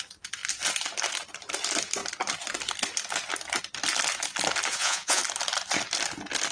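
Clear plastic fish bag, filled with water, crinkling in the hands as it is gripped and twisted at the neck: an irregular run of small crackles.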